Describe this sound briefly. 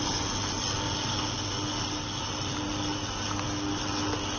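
Ultrasonic cleaning bath running with water circulating through the jar: a steady high hiss over a faint low hum.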